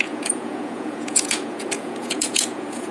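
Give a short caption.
Light clicks and scrapes of a 35mm film leader being pushed by hand across the rails of an open film camera, in small irregular taps.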